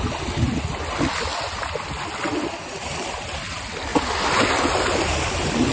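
Small waves washing against shoreline rocks, with wind buffeting the microphone. A single sharp click about four seconds in.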